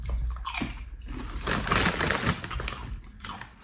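Crunching bites and chewing of a light, crispy puffed cracker chip, the crackling densest through the middle.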